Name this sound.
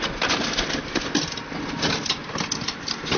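tile work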